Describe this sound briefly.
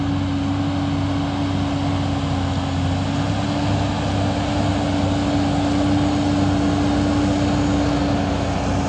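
Fendt 718 Vario tractor's six-cylinder diesel engine running under load while pulling a mounted plough.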